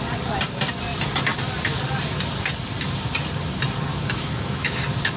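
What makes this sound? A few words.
wok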